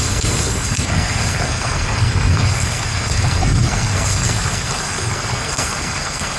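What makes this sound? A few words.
knocks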